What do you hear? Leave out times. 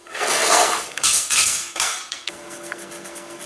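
Cardboard being handled and cut with scissors on a wooden desk.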